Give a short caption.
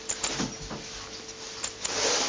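Small bird chirping.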